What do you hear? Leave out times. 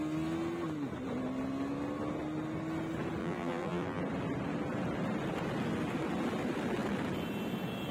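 KTM Duke 390 single-cylinder engine running under way.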